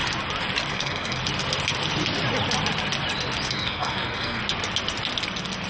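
Steady rush of a flowing river, with scattered sharp clicks and crackles throughout and a few faint bird chirps about four seconds in.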